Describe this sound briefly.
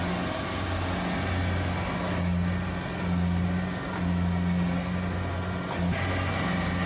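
Combine harvester's engine running under heavy load.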